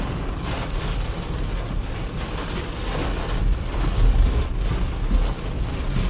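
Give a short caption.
Heavy rain drumming on a car's windscreen and body while the car drives at speed, with steady tyre and wind noise heard from inside the cabin.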